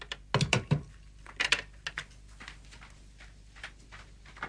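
A telephone handset being put down with a couple of clunks, then scattered soft footsteps along a hallway.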